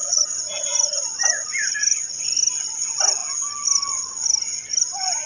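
Crickets trilling in a steady, high-pitched, evenly pulsing chorus. Occasional short bird chirps and one longer whistle about three and a half seconds in sound over it.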